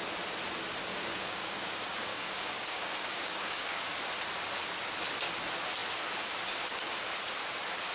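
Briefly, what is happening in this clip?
Steady rain falling, a dense even hiss with scattered sharper drop ticks.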